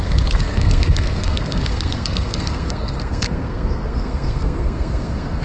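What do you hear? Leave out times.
Wind buffeting the microphone, a steady low rumble.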